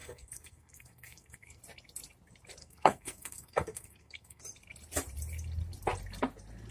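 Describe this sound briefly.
Sparse sharp clicks and taps at irregular intervals, a few of them louder.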